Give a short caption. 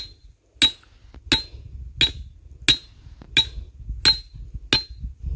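Steel-headed hammer striking a metal trap stake over and over, driving it into clay ground.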